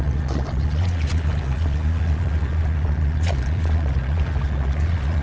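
Fast-flowing creek water rushing steadily, with a heavy low rumble of wind on the microphone and a few faint brief clicks.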